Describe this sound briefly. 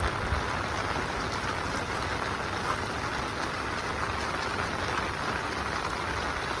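Monsoon rain falling steadily, a dense, even hiss of drops.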